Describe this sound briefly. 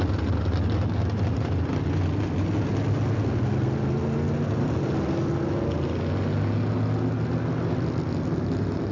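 Several dirt-track B-modified race cars' engines running and revving together, their pitch climbing as they pick up speed.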